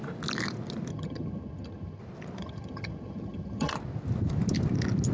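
Handling noise close to the microphone: a few sharp clicks just before the four-second mark, followed by softer scraping and rubbing.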